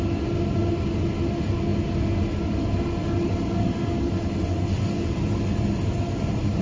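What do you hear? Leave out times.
Manroland 700 sheetfed offset press running: a steady mechanical rumble with a constant hum of several steady tones.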